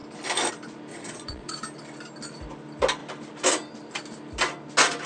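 Coffee-shop kitchenware being gathered up and handled: about five sharp clatters and clinks of dishes and utensils, the loudest near the end, over a steady low hum.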